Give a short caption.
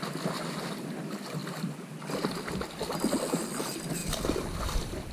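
Stream water running and splashing.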